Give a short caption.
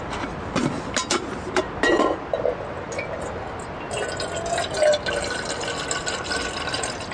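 Handling sounds of making instant hot chocolate: clinks, taps and paper rustling as a cocoa-powder stick is opened and tipped into an enamel mug.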